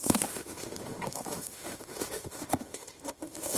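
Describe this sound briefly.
Clear plastic packing tape being peeled and ripped off a cardboard box, crinkling and tearing in irregular bursts.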